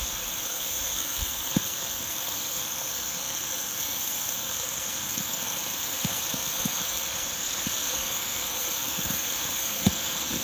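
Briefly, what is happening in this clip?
Steady riverside ambience with a constant high hiss and buzz, with scattered soft clicks of a white-tailed deer buck's hooves on the stony gravel bank.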